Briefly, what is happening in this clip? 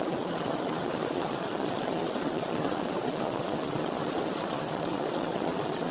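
Small spring snowmelt stream pouring over a low step into a pool: a steady rush and splash of water.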